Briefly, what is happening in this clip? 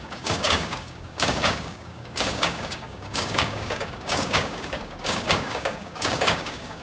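Lowrider car hopping on its hydraulic suspension.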